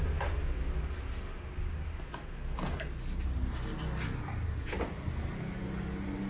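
Epson L120 inkjet printer running its paper feed: a steady motor hum with several sharp clicks from the mechanism as a freshly replaced pick-up roller draws in a single sheet from a stack of two, so the multi-feed fault is cured.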